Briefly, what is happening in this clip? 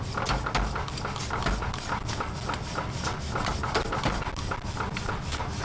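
Mechanical power hammer pounding a red-hot iron hammer-head blank, a fast, unbroken run of heavy blows over the steady low hum of the machine's motor.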